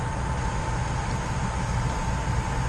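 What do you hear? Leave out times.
Steady mechanical hum and hiss with a thin, high, unchanging tone running through it, like a fan or motor running; it stays level throughout.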